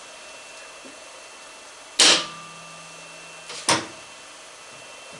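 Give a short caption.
Three sharp knocks of a PC tower case being tipped and set down hard on a desk, the first and last loudest, each leaving a brief low ring.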